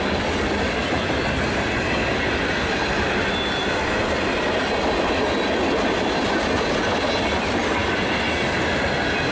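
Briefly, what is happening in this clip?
A CSX freight train's cars rolling steadily past: a continuous rumble and clatter of steel wheels on the rails, with thin high-pitched wheel squeal running through it.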